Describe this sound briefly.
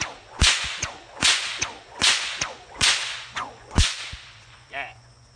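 Bullwhip cracked repeatedly in a steady rhythm.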